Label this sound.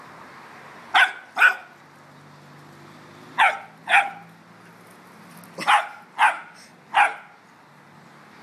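dog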